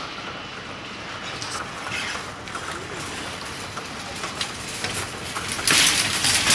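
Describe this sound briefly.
Shopping-mall travelator (inclined moving walkway) running with a steady mechanical hum and rattle.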